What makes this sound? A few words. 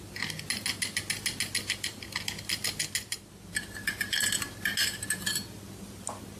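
brush scrubbing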